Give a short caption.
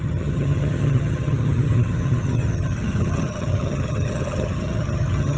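Schlüter Profi Trac 3500 TVL tractor's turbocharged, intercooled 320 hp MAN diesel engine running steadily under load while pulling a disc harrow through the soil.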